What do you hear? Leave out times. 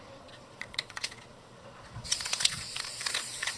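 Rust-Oleum American Accents aerosol spray paint can spraying in repeated passes, a crackly hiss that stops and starts several times.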